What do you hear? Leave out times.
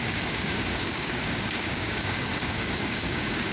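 Hurricane rain falling steadily, with frequent sharp ticks of drops striking nearby surfaces.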